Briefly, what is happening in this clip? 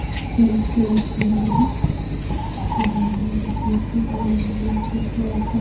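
Steady high-pitched insect drone, with low voices coming and going in the background and a few faint sharp clicks.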